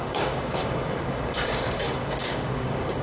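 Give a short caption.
Metal spoon clinking and scraping against a stainless steel saucepan in a string of irregular clinks.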